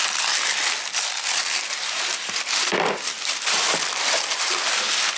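Tissue paper crinkling and rustling as hands pull folded cotton fabric out of a gift box, with a sharper, louder crinkle about three seconds in.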